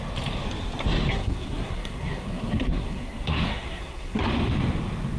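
BMX bikes landing and bumping on a wooden floor in a large hall: several thuds and clatters, the sharpest about two and a half seconds in.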